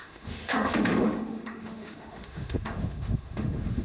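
A 1964 Austin Mini Moke's A-series four-cylinder engine being started: it catches with a loud burst a little under a second in, then runs with a rough, pulsing idle.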